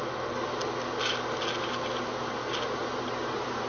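Steady room hum and hiss, with a couple of faint rubbing sounds from the camera being handled and refocused.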